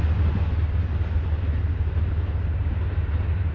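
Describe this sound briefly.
Sangi Railway ED45 electric freight locomotive moving slowly through the yard during coupling work: a steady low rumble.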